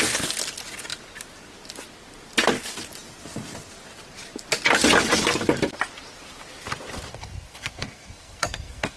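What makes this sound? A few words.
wood sticks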